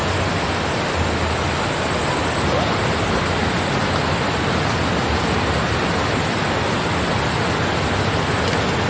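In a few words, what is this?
rain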